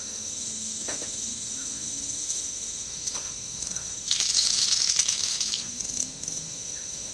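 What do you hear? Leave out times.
Aerosol spray-paint can hissing in bursts.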